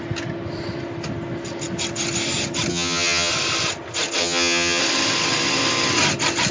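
Power drill driving a screw into the awning: a short run about three seconds in, a brief stop, then a longer run of about two seconds.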